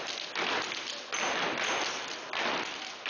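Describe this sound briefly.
A step team stomping and clapping in a steady rhythm, each sharp beat ringing on in the hall's echo.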